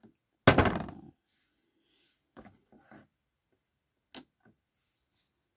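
A loud thunk about half a second in, then a few lighter knocks and a sharp click near the end, as a perfume bottle, lotion tube and rollerball vial are moved about and set down in a clear plastic gift box.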